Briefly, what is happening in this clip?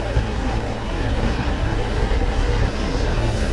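Steady road and engine noise of a vehicle rolling slowly along a paved road, with a low rumble under an even hiss.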